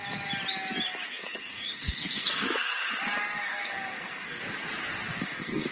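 A young lamb bleating twice, high-pitched calls about two seconds apart.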